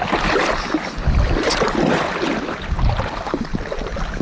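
Wind rumbling unevenly on a body-worn camera's microphone over a wash of river water and rain, with scattered small knocks.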